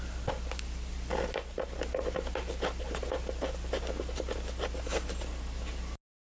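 A run of light, irregular clicks and taps over a low steady hum, the sound cutting off abruptly near the end.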